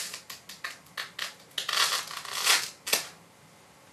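Clear plastic film being pulled off a phone box, crinkling and crackling in a quick series of rustles that stop a little after two and a half seconds in.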